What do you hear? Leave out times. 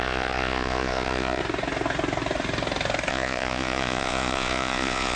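Helicopter flying low overhead and descending to land, its rotor blades beating rapidly and steadily over the engine noise, with a thin high whine running above.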